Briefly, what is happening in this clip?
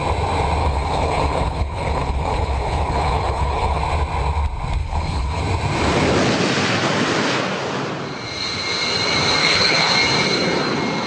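Sukhoi Su-33 twin-engined jet fighter running: a steady jet roar with a high turbine whine.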